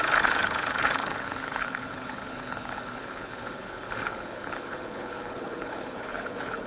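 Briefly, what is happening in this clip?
Cockpit sound of a Cirrus light aircraft landing: a short beep.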